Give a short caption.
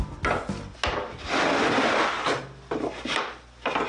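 Hardwood parts knocking and sliding on a workbench, with several sharp wooden knocks.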